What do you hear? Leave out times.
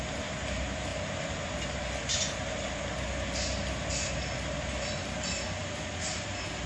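Steady industrial rumble of a forge shop, the open gas forge furnace and machinery running, with a faint steady hum.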